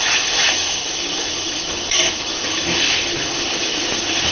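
Flat metal spatula stirring thick sauce in a metal kadai, with a faint steady sizzle, and one sharp clank of the spatula against the pan about two seconds in.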